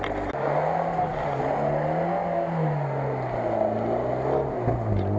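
Lada Niva engine revving, rising and falling in long sweeps as the car works through deep mud.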